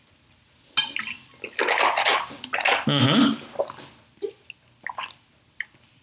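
Mouth noises close to the microphone from a person, ending in a short voiced sound about three seconds in, then a few faint clicks.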